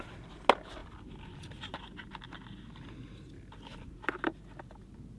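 Clicks and light rattling from a small clear plastic assortment box of heat-shrink tubing being opened and handled. One sharp snap about half a second in, scattered small clicks after, and two quick clicks past the middle.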